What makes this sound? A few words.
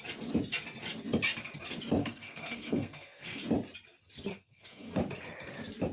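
hand pump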